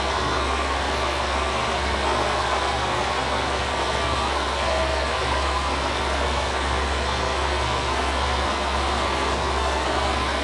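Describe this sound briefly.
KiHa 185 diesel railcar standing with its diesel engines idling: a steady low drone.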